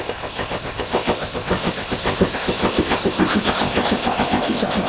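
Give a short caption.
Southern Railway U Class steam locomotive 31806 hauling a heavy six-coach train, its exhaust beating rapidly and steadily with a hiss of steam.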